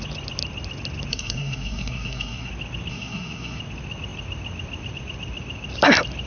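Night insects trilling steadily, with scattered faint high clicks. About five and a half seconds in, a man lets out one short, loud, forceful vocal burst that falls in pitch.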